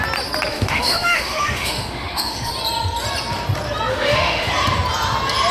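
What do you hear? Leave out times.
A basketball being dribbled on a hardwood gym floor during play, with sneakers squeaking and players' and spectators' voices calling out, all echoing in the gym.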